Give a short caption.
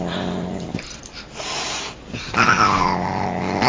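A dog and a Siamese cat play-fighting: low, steady growling in long stretches, broken by several short, sharp cries.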